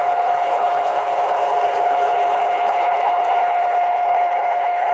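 MTH Premier F-3 diesel model locomotive set with Proto-Sound 2.0 running past on O-gauge track: a steady, unchanging whine over the train's running noise.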